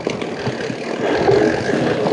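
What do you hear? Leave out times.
Pole Taiga fatbike rolling over rough, wet forest ground.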